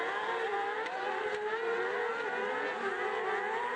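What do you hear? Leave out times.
Several crosscart engines running at once, their pitches rising and falling and overlapping as the carts accelerate and ease off through the bends of a dirt track.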